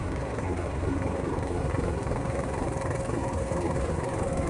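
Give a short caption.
Motorized-bicycle chopper's engine, fitted with a fiber-packed muffler, running under way as the bike gathers speed.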